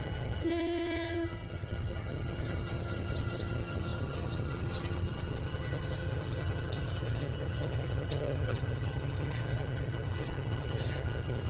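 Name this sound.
diesel locomotive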